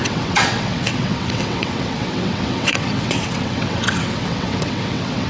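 Scattered faint, crisp clicks over quiet room tone: a person biting into and chewing a piece of breaded popcorn chicken.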